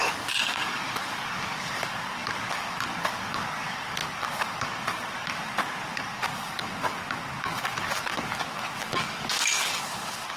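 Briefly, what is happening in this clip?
Soccer ball being juggled and kicked: a steady run of sharp, irregular taps as boot meets ball.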